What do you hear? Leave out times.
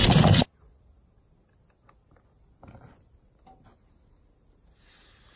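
Die-cast toy cars clattering against one another in a cardboard box.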